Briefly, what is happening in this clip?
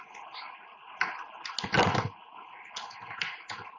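Computer keyboard typing: irregular keystroke clicks, some in quick runs, over a steady background hiss.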